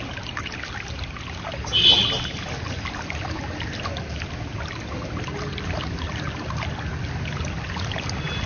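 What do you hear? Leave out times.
Steady outdoor wind noise rumbling on the microphone.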